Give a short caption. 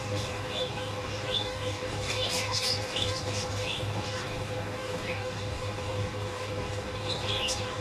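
Small caged birds chirping in short, scattered bursts over a steady hum.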